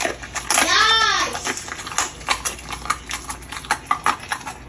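A dog nosing and mouthing a piece of raw chicken on a mat over a tiled floor: scattered sharp clicks and taps from its mouth and nails. A short high voice sound rises and falls about a second in.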